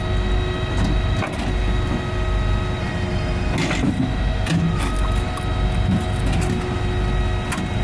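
Palax KS 35 firewood processor running between saw cuts: a steady mechanical hum with a whine from its drive, while split wood knocks and clatters on the conveyor and splitter, a few sharp knocks coming in a cluster about four seconds in.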